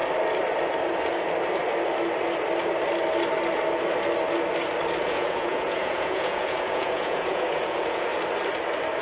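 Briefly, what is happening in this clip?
Lionel O-scale model tank cars rolling past on the track.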